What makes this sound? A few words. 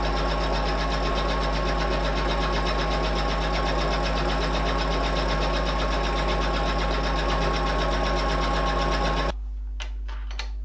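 milling machine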